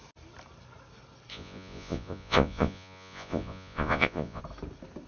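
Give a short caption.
Rolling pin working dough on a wooden board.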